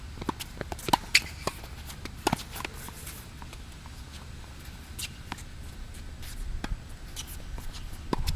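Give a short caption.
Tennis ball struck with a racket and bouncing on a hard court in a rally.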